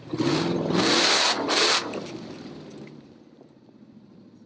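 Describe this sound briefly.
Supercharged Toyota 2UZ-FE V8 in a lifted pickup pulling at low speed through mud.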